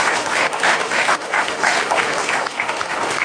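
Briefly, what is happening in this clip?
Audience applauding: dense, steady clapping from many hands.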